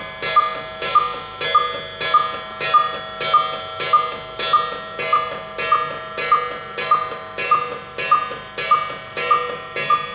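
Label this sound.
cuckoo clock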